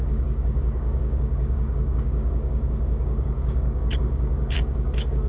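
Steady low rumble with a fast, even pulse, like an idling engine, and three short high ticks a little past the middle.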